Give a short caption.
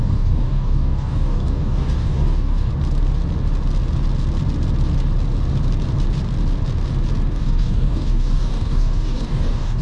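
2021 Volkswagen Passat B8 driving on a wet road, its 2.0 TDI four-cylinder diesel running steadily under the hiss of rain and tyre spray.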